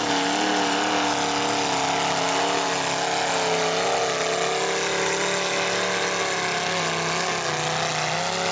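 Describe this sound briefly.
Mud truck engine running hard at high revs while churning through a mud pit, with the hiss of spraying mud.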